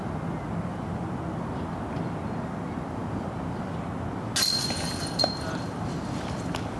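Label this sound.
background noise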